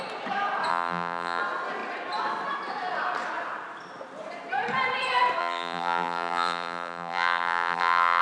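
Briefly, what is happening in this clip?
Players' voices calling out across a reverberant sports hall during floorball play, with knocks of sticks and the plastic ball on the court.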